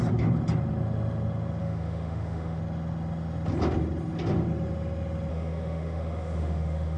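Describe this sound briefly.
Bobcat T300 compact track loader's diesel engine running.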